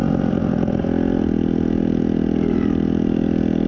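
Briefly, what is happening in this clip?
Moped engine running at a steady speed.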